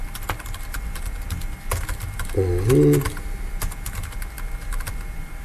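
Typing on a computer keyboard: a run of irregular keystroke clicks, with a short hum from a man's voice about three seconds in.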